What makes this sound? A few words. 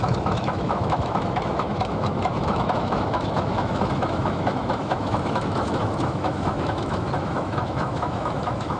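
steam train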